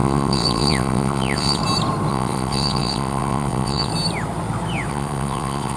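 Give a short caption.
A road-rail truck running along the railway track and moving away, its low rumble fading steadily.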